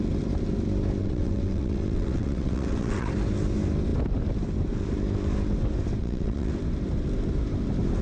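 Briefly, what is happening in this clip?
Vespa PX 150's single-cylinder two-stroke engine running through a DRC Victory racing exhaust while riding.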